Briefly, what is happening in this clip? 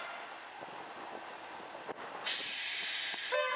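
A V/Line VLocity diesel railcar set running past the platform.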